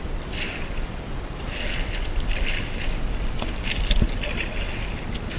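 Water splashing in several short surges as a hooked speckled trout thrashes at the surface and is scooped into a landing net beside the boat, over a steady low rumble.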